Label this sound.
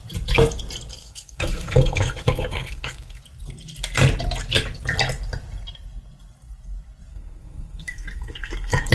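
liquid pouring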